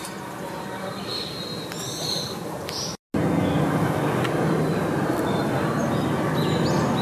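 Steady outdoor background hiss with a few short, faint bird calls. The sound drops out for a split second about three seconds in and comes back louder.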